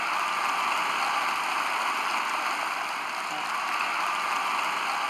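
Large audience applauding: dense, steady clapping from a packed auditorium.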